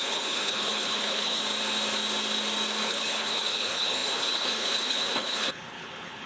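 Electric blender motor running at full speed with a steady high whine, chopping food, then switched off about five and a half seconds in.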